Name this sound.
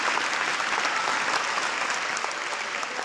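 audience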